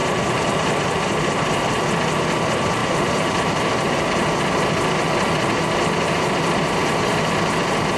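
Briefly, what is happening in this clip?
Ormac shoemaking machine running with a steady mechanical hum.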